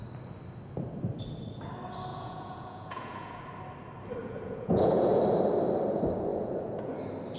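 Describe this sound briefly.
Real tennis rally in an enclosed court: the solid ball is struck by rackets and bounces off the floor and walls, with sharp knocks echoing around the hall.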